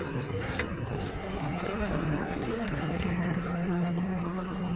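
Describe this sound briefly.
A motor running with a low hum that shifts up and down in pitch, with sharp light clicks and knocks scattered through.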